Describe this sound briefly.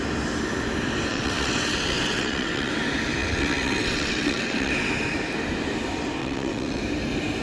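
De Havilland Canada Dash 8 twin-turboprop taking off at full power.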